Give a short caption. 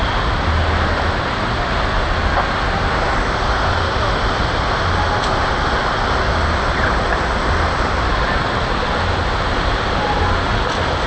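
Steady city road traffic noise.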